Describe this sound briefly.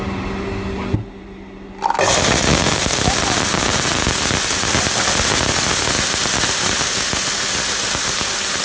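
Chopped vegetables sizzling in hot oil in a frying pan.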